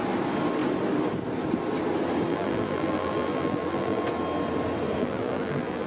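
Steady airport apron noise while boarding an aircraft: a loud, even mechanical drone with thin high whining tones running through it.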